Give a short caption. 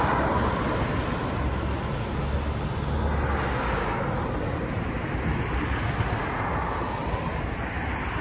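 Road traffic: vehicles passing one after another, each swelling up and fading away, over a steady low rumble.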